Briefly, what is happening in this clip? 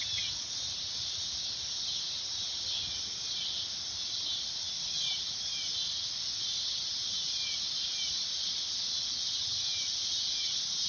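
Steady high-pitched chorus of summer insects.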